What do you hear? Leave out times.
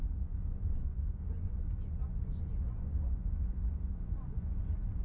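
Cabin noise of a Bombardier CRJ1000 taxiing: steady low rumble from its rear-mounted jet engines and rolling airframe, with a steady hum and no rise in power.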